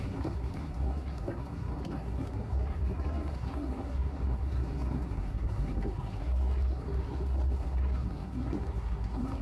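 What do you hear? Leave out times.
Aquarium filter running: water trickling and pouring steadily into the tank through the filter media.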